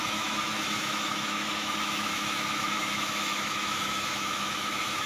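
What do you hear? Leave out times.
Band saw mill running steadily as a curved log is fed through the blade, with a steady drone and a high whine from the belt-driven saw.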